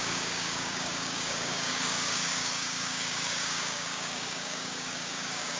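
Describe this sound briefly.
Pressure washer spraying water in a steady hiss, with a steady low hum running underneath.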